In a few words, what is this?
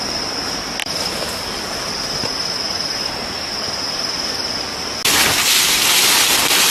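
insect, footsteps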